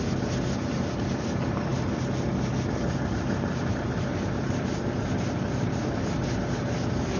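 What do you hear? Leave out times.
SA139 diesel railcar's engine running steadily in the distance as the train sets off from the station, with handling noise rubbing close on the microphone.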